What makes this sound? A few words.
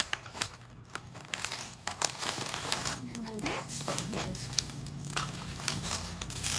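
plastic packaging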